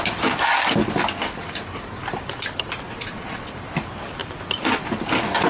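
Someone biting and chewing a crisp Glico Pretz pretzel stick: a few crunches about half a second in, then quieter chewing with small scattered crunches.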